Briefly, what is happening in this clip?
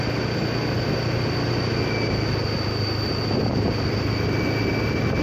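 Engine and tyre noise from a vehicle driving steadily along a smooth asphalt road, with a steady high-pitched tone over it.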